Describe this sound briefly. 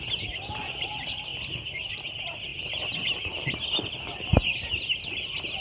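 A large flock of two-day-old broiler chicks peeping, a dense chorus of many overlapping high cheeps with no break.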